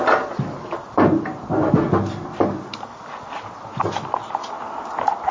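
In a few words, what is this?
metal bucket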